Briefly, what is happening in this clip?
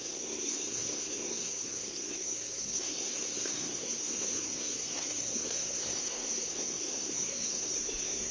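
Insects keep up a steady, high-pitched drone.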